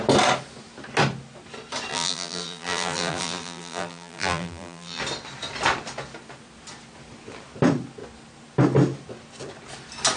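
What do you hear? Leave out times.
Irregular knocks and clicks of hands working at a domestic knitting machine's metal needle bed and the knitted fabric on it, with a light rustle between strikes.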